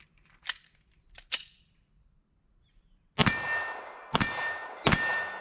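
A few light handling clicks, then four pistol shots from a Glock-pattern 9mm, roughly a second apart. Each shot is followed by the long ringing clang of a steel plate target being hit.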